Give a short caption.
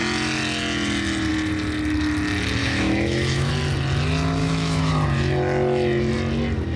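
Jet sprint boat's engine running hard, its pitch dropping and climbing again a few times as the driver lifts off and gets back on the throttle through the turns, over the hiss of the jet's spray.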